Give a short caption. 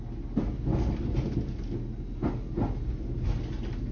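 Inside the cab of an RA2 diesel train under way: a steady low running rumble with irregular clicks and knocks from the wheels crossing switches and rail joints.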